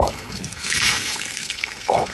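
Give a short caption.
African elephants drinking at a waterhole: faint sloshing and trickling of water at the trunk.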